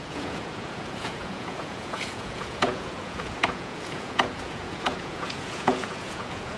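Footsteps crunching through dry stalks and leaf litter, a sharp crackle about every 0.8 s, over a faint outdoor hiss.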